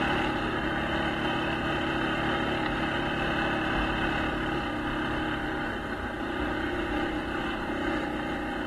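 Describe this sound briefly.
1996 Yamaha Kodiak 400 ATV's single-cylinder four-stroke engine running steadily under way.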